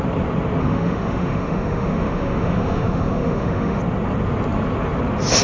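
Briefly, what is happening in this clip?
Steady low rumble of a large car ferry's engines and thrusters running as the ship manoeuvres alongside the quay.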